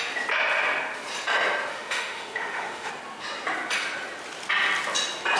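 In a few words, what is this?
paint roller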